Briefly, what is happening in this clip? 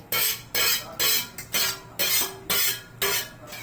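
A spoon scraping the last of the coconut-milk sauce out of a pan over the fried catfish, in about ten quick scrapes.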